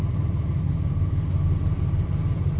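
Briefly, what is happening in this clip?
A steady low rumble throughout.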